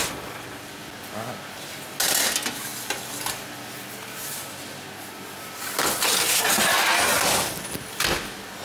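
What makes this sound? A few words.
baking tray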